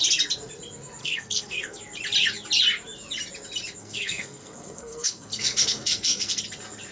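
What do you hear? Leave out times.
Budgerigars chattering.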